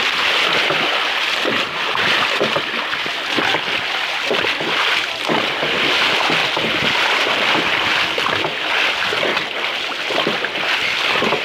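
Dragon boat paddles dipping and splashing stroke after stroke, with water rushing along the hull.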